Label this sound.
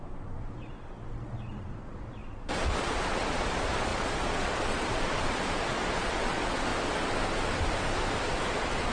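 dam spillway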